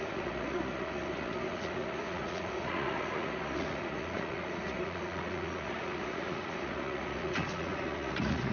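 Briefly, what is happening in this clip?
Hydraulic four-column die cutting press running with a steady hum from its hydraulic pump and motor, with a few sharp knocks during cutting and handling of the die on the bed.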